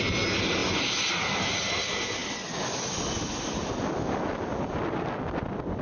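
Airbus A320-200 airliner's jet engines as it passes low overhead on final approach to land. The sound is loudest and sharpest as the plane goes directly overhead about two and a half seconds in, then recedes.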